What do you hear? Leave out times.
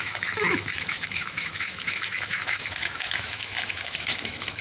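A North American porcupine chewing a chunk of sweet potato: a dense, irregular run of wet crunching clicks from its teeth.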